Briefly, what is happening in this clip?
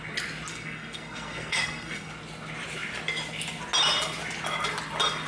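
Cutlery clinking against dishes in irregular taps and clinks, some louder than others, over a steady low hum.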